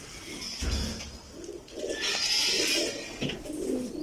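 Domestic pigeons cooing in a loft, a warbling low murmur that swells from about two seconds in. In the first second the loft door's latch clicks and the door thumps as it is opened.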